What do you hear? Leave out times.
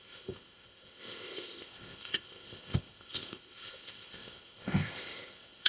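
Hands positioning an ECU and relays on a mounting plate.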